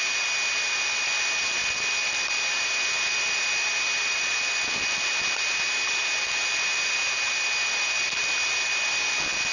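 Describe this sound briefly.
Steady hiss with a thin high whine, broken by a few faint clicks and taps from a hot glue gun and fabric being handled.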